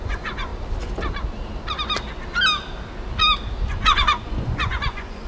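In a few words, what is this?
bird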